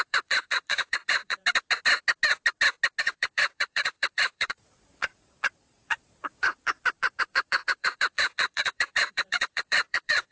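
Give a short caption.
Female chukar partridge calling: a long series of clucking notes that begins with a few spaced notes and quickens into a fast, steady run.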